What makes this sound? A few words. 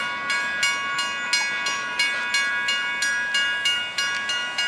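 crossing bell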